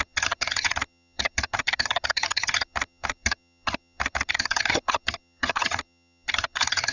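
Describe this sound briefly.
Computer keyboard typing: rapid runs of key clicks in irregular bursts, broken by short gaps of dead silence.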